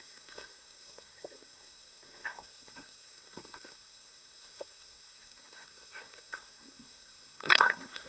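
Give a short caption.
Seawater sloshing and trickling around a submerged action camera.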